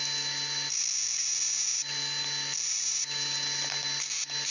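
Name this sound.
MIG welder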